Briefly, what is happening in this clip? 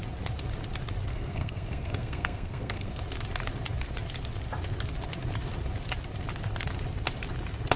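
Wood fire in a fireplace crackling, with frequent sharp pops over a steady low rumble.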